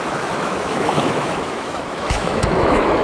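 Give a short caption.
Sea waves washing against a rocky shore, swelling and easing, with wind buffeting the microphone.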